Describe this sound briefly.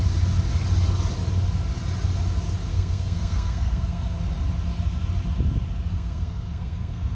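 A large engine running with a steady low rumble and hum.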